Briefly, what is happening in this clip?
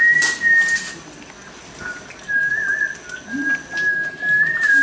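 High, thin whistling in a string of short held notes that step up and down in pitch, with brief pauses between them.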